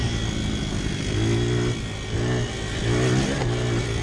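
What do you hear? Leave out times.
Honda CRF100F dirt bike's small four-stroke single-cylinder engine running while ridden, its pitch rising and falling back over and over as it accelerates and eases off.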